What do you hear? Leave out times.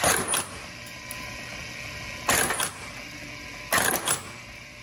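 Deluxe Stitcher S2 wire stitching machine driving heavy-duty 5/8-inch staples through a sandpaper flapper pad.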